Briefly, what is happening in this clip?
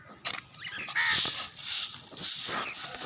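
Straw hand broom sweeping dust and dry leaves across a concrete roof in a run of short swishing strokes.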